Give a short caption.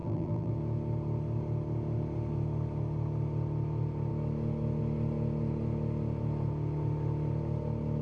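Outboard motor running steadily at cruising speed, driving a small fishing boat, with water rushing and spraying along the hull.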